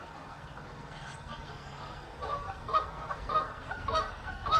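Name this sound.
goose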